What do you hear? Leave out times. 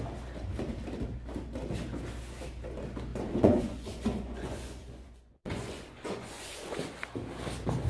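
Bare feet shuffling and bodies scuffling and rubbing on training mats during takedown and grappling drills, over a steady low hum.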